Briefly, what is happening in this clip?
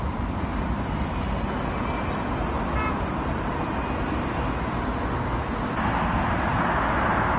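Steady road traffic noise from passing vehicles, with a low rumble.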